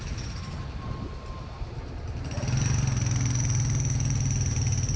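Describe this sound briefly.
Motorcycle engine running while riding, mixed with road and wind noise, with a steady high whine.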